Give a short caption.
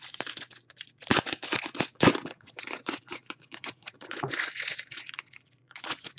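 Foil wrappers of Panini Playoff football trading-card packs being torn open and crinkled by hand, in many irregular bursts of ripping and crackling.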